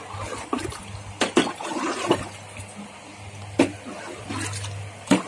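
Wet cattle feed, wheat porridge with soaked oilcake, sloshing as it is stirred by hand in large metal pots, the stirring stick knocking sharply against the pot about eight times.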